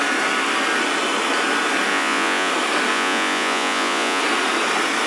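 First-generation Xiaomi Mi Robot Vacuum running its suction fan on the turbo setting: a steady, even rushing noise with a faint high whine, at constant loudness.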